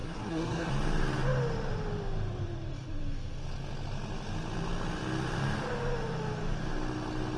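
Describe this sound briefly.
John Deere 6430 Premium tractor's turbo diesel engine running under load, heard close up from the bonnet.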